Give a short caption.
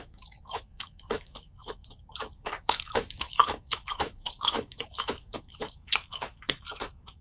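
A person chewing a mouthful of anchovy right at the microphone, with a quick, steady run of wet, crisp crunches.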